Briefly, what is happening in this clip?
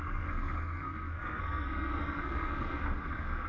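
Peterbilt truck's diesel engine running steadily at cruising speed, a continuous low rumble mixed with road and wind noise, as picked up by a camera mounted on the outside of the truck.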